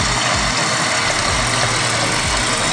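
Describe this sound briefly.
Steady background hum and hiss.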